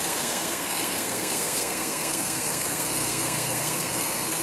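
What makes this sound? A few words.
rain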